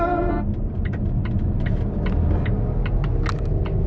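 Car interior noise: a steady low rumble of the car running, with scattered light clicks and taps throughout. A brief pitched tone opens the first half second.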